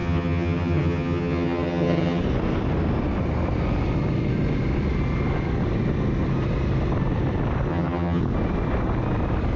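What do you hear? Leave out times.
Honda Africa Twin CRF1000 motorcycle under way at a steady pace: its parallel-twin engine running, mixed with road noise, at an even level with no change in pitch.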